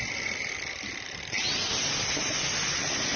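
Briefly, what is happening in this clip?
Angle grinder grinding down a fresh weld where a threaded steel rod joins a handle: a loud, steady, high-pitched grinding that starts suddenly.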